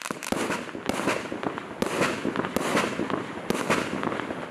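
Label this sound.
firework fountain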